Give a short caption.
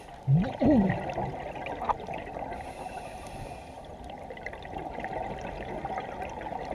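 Underwater sound picked up through a camera housing during a scuba dive: a steady muffled wash, with a regulator's breathing on top.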